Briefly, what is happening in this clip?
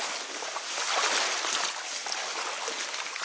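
Reed stems rustling and swishing, with water sloshing, as someone pushes through a dense reed bed.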